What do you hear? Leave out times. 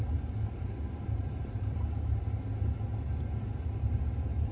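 Steady low rumble of a vehicle cab while driving slowly, the engine and road noise heard from inside.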